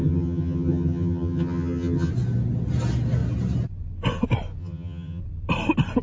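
A steady low hum, then, after an abrupt change about halfway through, a man coughing in short bursts, two clusters of several coughs, after a drag of smoke.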